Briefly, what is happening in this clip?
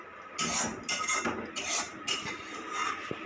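Metal spatula scraping and knocking against a metal kadai as the last of the curry is scraped out.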